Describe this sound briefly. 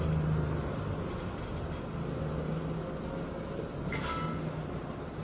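Opening of a karaoke backing track before the vocals come in, under a loud, steady low rumble.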